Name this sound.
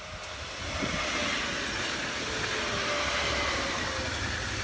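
train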